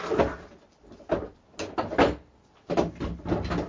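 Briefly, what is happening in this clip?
Irregular knocks and clatter of clamps being picked up and handled, several short loud bumps in a row.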